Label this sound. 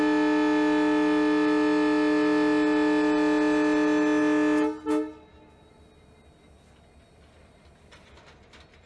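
locomotive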